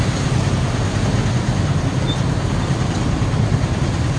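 Steady low rumble of street traffic, motor engines running nearby.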